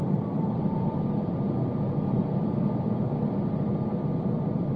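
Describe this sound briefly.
Steady cabin noise inside an Airbus A320 on approach with flaps extended: the deep, even hum of the engines and the rush of air over the airframe.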